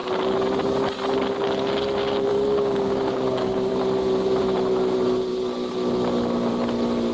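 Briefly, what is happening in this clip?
Jet ski engine running under way, with water spray and wind noise over it. Its pitch sags slowly.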